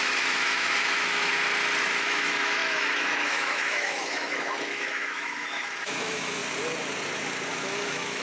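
Gas-engine inflator fans running steadily as hot air balloons are cold-inflated, a loud whooshing roar over a steady engine hum. The sound shifts abruptly twice.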